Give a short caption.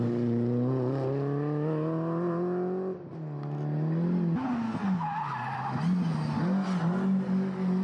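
Rally cars' engines revving hard on a special stage. The pitch climbs and falls again and again as the cars accelerate, shift and lift for corners.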